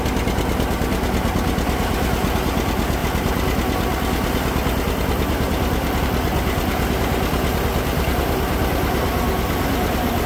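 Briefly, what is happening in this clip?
John Deere 60 tractor's two-cylinder engine running steadily with a rapid popping beat, together with the whirring of the PTO-driven Fox one-row forage harvester chopping corn.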